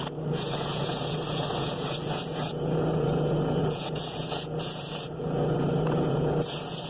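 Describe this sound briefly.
Drill press running a sanding drum against the inside of a cherry wood bowl.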